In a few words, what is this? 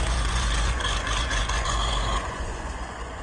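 wheel loader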